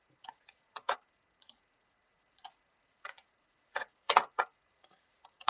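Scattered clicks of a computer mouse and keyboard, about a dozen at uneven spacing, the loudest a quick cluster about four seconds in.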